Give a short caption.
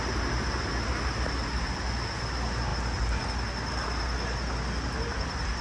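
Steady outdoor background: an even low rumble with a faint, steady high hum above it.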